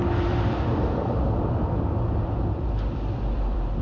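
Show soundtrack played over a theatre's loudspeakers: a loud, deep, steady rumble with no tune or voice.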